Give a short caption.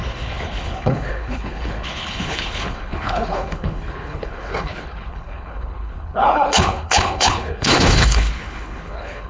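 Muffled talk between players.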